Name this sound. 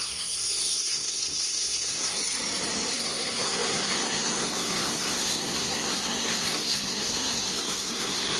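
refrigerant spray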